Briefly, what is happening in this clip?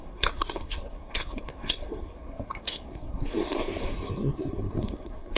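Close-miked chewing and wet mouth smacking as large boiled prawn meat in chili sauce is bitten and eaten, with many irregular sharp clicks.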